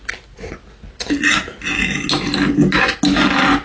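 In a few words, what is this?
cutlery on pan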